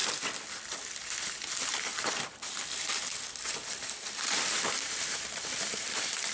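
White packing paper and a clear plastic bag crumpling and crinkling in the hands as a package is unwrapped. The crackle is irregular and continuous, with a brief lull about two and a half seconds in.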